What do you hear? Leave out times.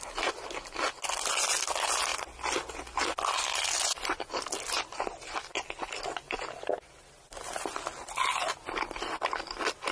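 Close-miked crunching and chewing of crumb-coated corn dogs, with bites and chews in irregular bursts.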